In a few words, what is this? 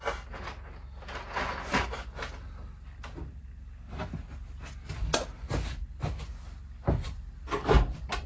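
objects handled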